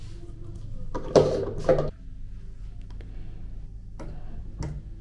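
Fabric softener being poured into a washing machine's dispenser, with plastic handling sounds about one to two seconds in. Two sharp clicks follow, then a short high beep near the end.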